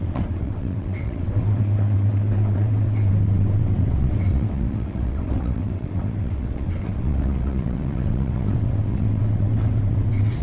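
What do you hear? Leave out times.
Uerdinger railbus (class 798) running along a branch line.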